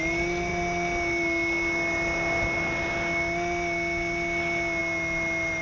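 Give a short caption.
Electric motor and propeller of a Multiplex FunCub RC model plane, heard from a camera on board.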